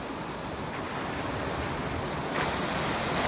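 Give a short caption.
Small sea waves breaking and washing in.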